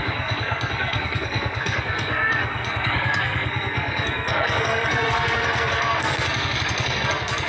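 A small engine running steadily with a low, fast-pulsing rumble, and one sharp click near the end.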